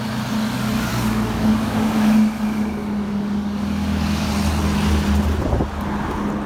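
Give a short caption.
Heavy lorries and other traffic passing on a highway: a steady engine drone swells into several loud pass-bys, one after another.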